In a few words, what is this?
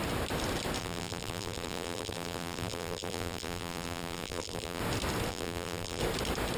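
underwater clicks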